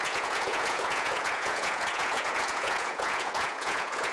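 Audience applauding, dense and even, dying down near the end.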